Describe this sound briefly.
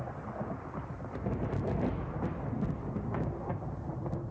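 Loud thunderstorm.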